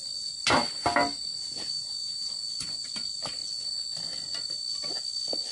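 Steady high-pitched drone of insects chirring, with two sharp knocks about a second in, half a second apart, and fainter scattered taps.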